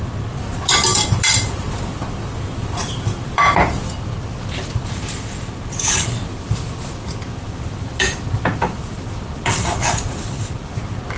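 A cleaver and cut mushrooms and bell pepper strips being gathered and scraped off a wooden cutting board onto a ceramic plate: scattered knocks, scrapes and clinks of the blade against board and plate, the sharpest knock about three and a half seconds in.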